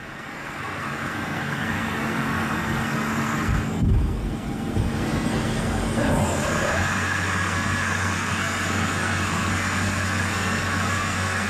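Kia H63 horizontal machining centre running, a steady mechanical whirr, while its pallet table turns. There is a single low clunk about four seconds in, and a steady hum sets in a few seconds later.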